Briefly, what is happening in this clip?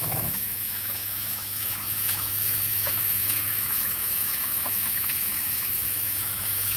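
Water from a kitchen sink's pull-down sprayer hissing steadily as it rinses a wet dog.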